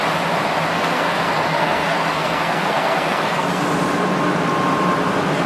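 Steady rushing noise with a faint low hum from a stationary 500 Series shinkansen trainset's running equipment.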